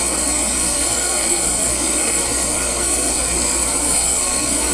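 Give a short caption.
Radio static from a Fur-Tech CD/cassette boombox's speakers: a steady, even hiss with a bright high edge, unchanging throughout, the crackling noise of a radio with no station coming in.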